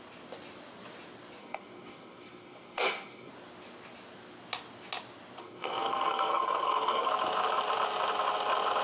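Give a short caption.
The lid of a small countertop denture and retainer cleaner snaps shut, and two short button clicks follow.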